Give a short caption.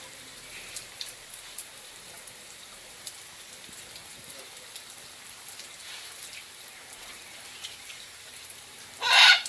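Water from a hose shower spattering steadily on an aviary and its macaws, with scattered droplet ticks.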